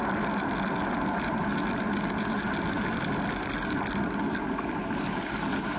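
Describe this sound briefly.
Steady rush of wind and road noise on a camera riding along a city street.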